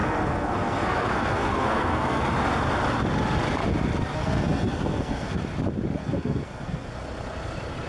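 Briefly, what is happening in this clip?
Gulfstream IV business jet's twin Rolls-Royce Tay turbofans heard as a departing jet roar.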